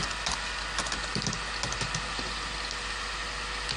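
Typing on a computer keyboard: faint, irregular key clicks that are frequent for about the first two seconds, then thin out to an occasional click.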